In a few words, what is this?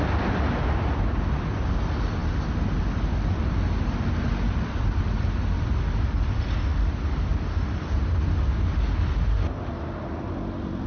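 road traffic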